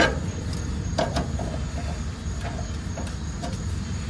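A few sharp metallic clicks of hand tools working on the steering parts, the loudest right at the start and two more a little over a second in, over a steady low rumble.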